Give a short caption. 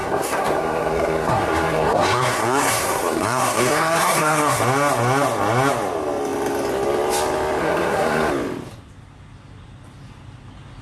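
Petrol chainsaw revving up and down.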